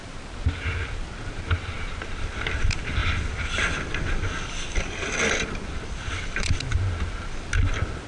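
Iceboard's blades scraping and rattling over lake ice while sailing, with irregular sharp knocks from the board and rig, over a low wind rumble on the microphone.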